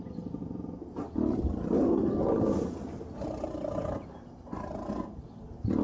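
Tiger roaring and growling in a series of about six calls, starting about one and a half seconds in; the longest runs about a second.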